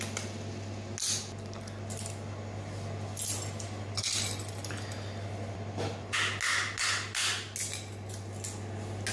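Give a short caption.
Scattered clicks, taps and scrapes of a Nokia Asha 310's plastic parts, battery and small hand tools (a knife and a screwdriver) being handled and pried at on a hard tiled floor as the phone is taken apart, over a steady low hum.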